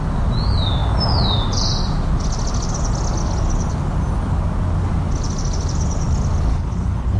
Cra. 8 ## 107 - 41, Bogotá, Colombia - Santa Ana wets
In this audio you will hear many sounds such as the sound of birds, cars passing, a person's footsteps, a dog's footsteps, wind, a person's cleaning dishes in his apartment
Región Andina, Colombia, 23 May 2021, 06:30